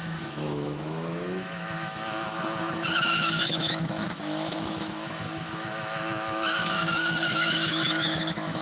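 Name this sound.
drift car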